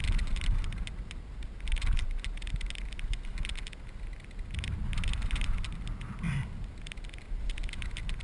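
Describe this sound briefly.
Fishing reel being worked while fighting a hooked striped bass.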